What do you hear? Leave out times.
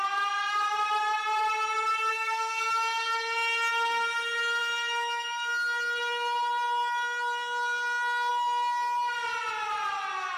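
Siren sounded to declare the event officially open.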